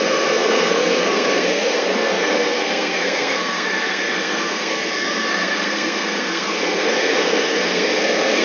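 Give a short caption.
Hand-held hair dryer blowing steadily while drying bangs: an even rushing noise with a faint steady whine above it, swelling and easing slightly.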